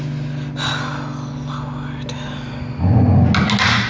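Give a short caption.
Light clicks and handling sounds of raw chicken being cut up at a kitchen counter, over a steady low hum.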